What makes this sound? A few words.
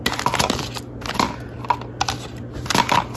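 candy wrapper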